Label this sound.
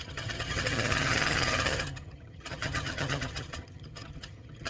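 quilting machine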